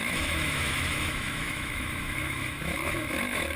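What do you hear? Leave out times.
Motocross bike's engine revving hard and easing off over and over as it is ridden around a dirt track, heard from a camera mounted on the bike.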